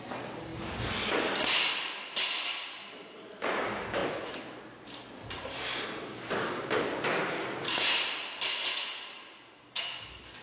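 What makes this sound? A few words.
barbell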